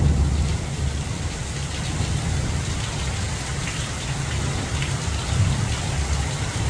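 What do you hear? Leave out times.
Heavy downpour hissing steadily through tree leaves.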